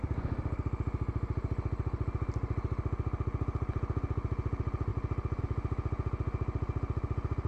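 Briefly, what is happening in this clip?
Bajaj Dominar 400's single-cylinder engine idling, an even, rapid beat of exhaust pulses that holds steady throughout.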